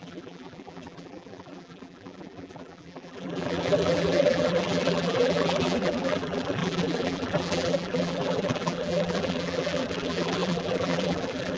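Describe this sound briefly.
Railroad speeder (motorized track car) running along the track.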